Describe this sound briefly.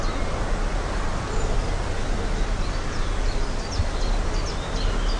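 Steady wind rumbling on the microphone, with small birds chirping and calling on and off throughout.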